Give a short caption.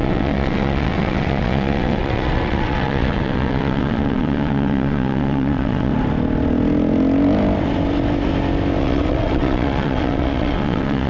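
Kawasaki KX450 four-stroke single-cylinder dirt bike engine being ridden, its pitch climbing and dropping again and again as the throttle is opened and closed.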